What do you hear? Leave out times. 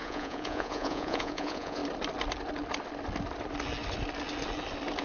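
Mountain bike rolling over a loose gravel track: a steady crunching tyre rumble and rattle, with a steady low hum underneath.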